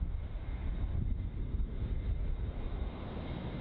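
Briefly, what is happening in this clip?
Airplane's engines on landing approach, passing close.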